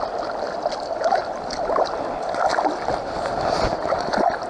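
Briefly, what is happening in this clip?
River water running steadily around a wading angler.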